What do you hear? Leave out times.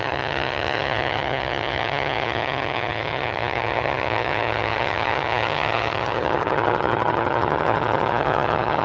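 Several military helicopters, among them a Eurocopter Tiger attack helicopter and a twin-rotor CH-47 Chinook, flying low past.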